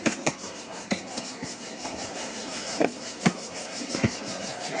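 Butcher's cleaver chopping buffalo meat on a wooden tree-stump block: irregular knocks of the blade through the meat into the wood, the loudest about three seconds in and just before the end.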